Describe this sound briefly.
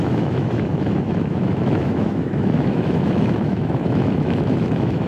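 Steady wind noise on the microphone from riding a Honda Forza 250 maxi-scooter at highway speed, with road and engine noise mixed into the rush.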